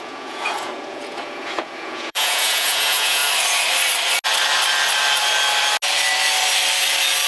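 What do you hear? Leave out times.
Steel tubing being cut or ground with a power tool.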